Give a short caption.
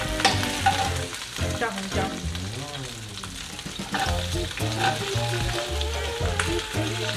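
Sliced bell peppers stir-frying in hot oil in a stainless steel wok: a steady sizzle with frequent sharp scrapes and clacks of the metal spatula against the wok.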